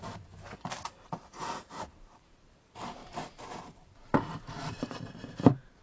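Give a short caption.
Ceramic wall tiles being slid and set down on a plywood board, with irregular scraping and clicks as tile spacers are pushed in between them.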